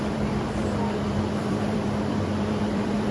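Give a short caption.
Steady mechanical hum with a constant low tone under an even hiss.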